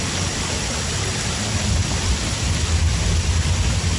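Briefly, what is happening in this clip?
Steady rush of water falling over a rock wall in a small cascade, with a low rumble underneath.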